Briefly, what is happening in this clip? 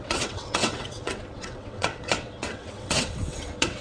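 Wooden chopsticks and a metal spoon clicking and scraping on a stainless steel tray of noodles, in many irregular sharp clicks.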